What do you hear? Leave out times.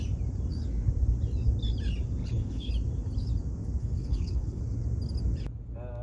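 Small sea waves washing and lapping onto a shore, muffled.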